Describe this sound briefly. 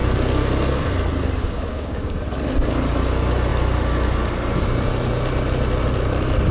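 Suzuki Burgman Street 125 EX scooter riding slowly, its single-cylinder engine and road noise making a steady low rumble.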